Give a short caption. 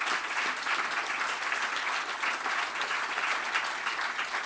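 Audience applause.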